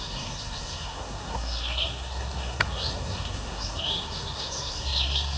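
Several birds chirping and singing, short quick sweeping calls repeating one after another, over a low steady rumble.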